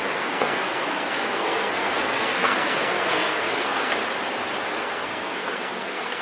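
A steady, even rushing noise of the open air, unchanging in level, with a few faint ticks over it.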